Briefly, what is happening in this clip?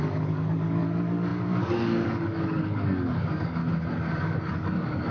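Golf 3's turbocharged VR6 engine pulling under acceleration, heard from inside the cabin.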